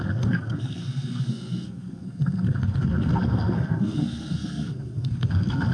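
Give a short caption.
Scuba diver breathing underwater through a regulator: a short hiss on each inhale.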